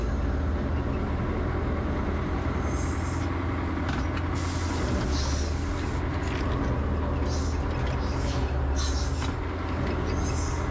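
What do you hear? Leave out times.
Dragline excavator's engine running steadily under load, heard from inside its cab as the boom and bucket swing.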